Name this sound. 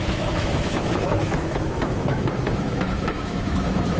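steam train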